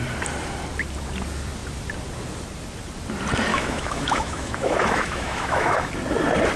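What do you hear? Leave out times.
Shallow water splashing and sloshing in irregular bursts as a landed rainbow trout is handled at the water's edge, with a few sharp splashes among them.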